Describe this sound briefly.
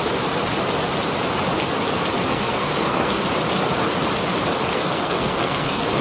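Steady, even hiss like heavy rain, unchanging through the cuts between clips: a continuous rain-noise track laid over the footage rather than the clips' own sound.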